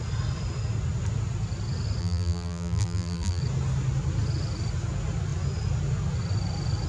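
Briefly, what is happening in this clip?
Outdoor ambience.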